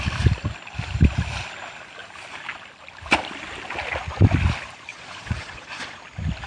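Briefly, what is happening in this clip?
Water sloshing and splashing, with grass rustling, as a long wooden pole is jabbed into the grassy edge of floodwater, over gusts of wind buffeting the microphone.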